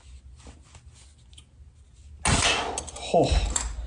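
Knipex Cobra pump pliers working a tightly seated one-inch PVC fitting: faint small clicks of the pliers, then about two and a half seconds in a sudden burst of effortful breath with sharp clicks as he strains to turn it, ending in a strained "oh". The fitting is on too tight to break loose with the small pliers.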